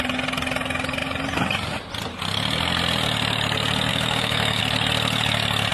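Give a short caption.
Tractor-like engine running steadily.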